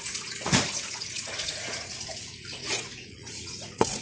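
Water trickling and splashing steadily in an indoor reptile pond fed by a small waterfall filter. A loud knock or splash comes about three-quarters of a second in, with a smaller one near the three-second mark.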